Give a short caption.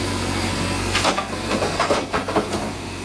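JCB 3DX backhoe loader's diesel engine running steadily, with scattered clanks and knocks of rock and steel bucket.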